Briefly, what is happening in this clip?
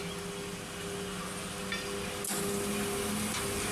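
EP1M electric locomotive pulling a passenger train away from a standstill. A steady electric hum is joined by a whine that rises in pitch as the train gathers speed, growing louder as it comes close.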